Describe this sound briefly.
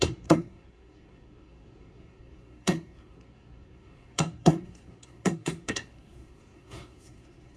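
Sharp, irregular clicks and knocks of metal hand tools (water-pump pliers among them) against a dialysis machine's blood pump cabinet as its screws are worked on. They come often in quick pairs or short runs, with a steady low hum underneath.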